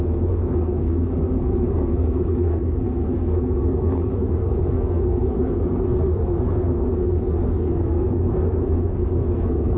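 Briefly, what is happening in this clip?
Steady, loud rumble of wind buffeting and road vibration on the microphone of a GoPro Hero5 Session action camera mounted on a road bike while riding.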